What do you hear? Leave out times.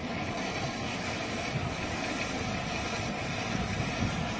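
Venturi aerators running in a shrimp pond: electric-motor pumps drive air-laden jets out of twin pipes, churning and splashing the water in a steady low rush.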